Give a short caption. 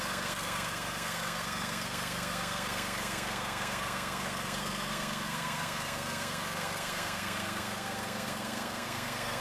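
Riding lawn mower engine running steadily while mowing.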